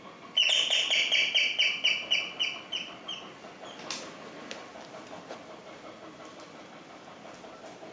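A bird calling in a rapid series of shrill notes, about five a second, that slow and fade away over about three seconds, followed by a single faint click.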